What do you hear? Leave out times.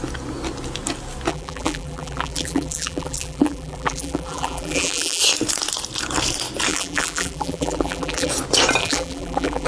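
Close-miked eating of raw crab.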